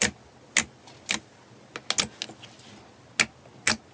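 Glossy blue slime popping under pressing fingers: its trapped air pockets burst in about ten sharp clicks, irregularly spaced, with a quick cluster about two seconds in.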